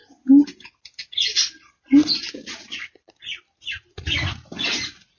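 Cat eating from a plastic bowl: irregular wet smacking and chewing, broken by two brief low hums about a half and two seconds in.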